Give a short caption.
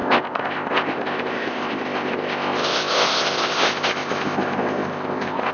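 Wind rushing over the microphone of a bike-mounted camera while riding fast, over the steady rolling noise of mountain-bike tyres on a gravel path. A few sharp clicks or knocks come through it.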